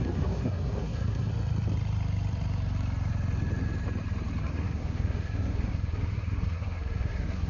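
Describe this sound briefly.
BMW R1250 GS Adventure's 1254 cc boxer twin idling in neutral.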